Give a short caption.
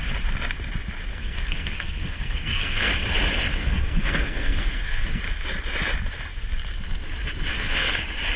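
Wind rumbling on the microphone of a camera moving downhill.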